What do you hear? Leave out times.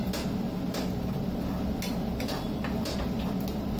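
Metal spoon stirring and scraping in a frying pan.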